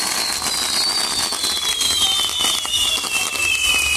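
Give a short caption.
Fireworks on a pyrotechnic castle burning: a steady hiss and crackle.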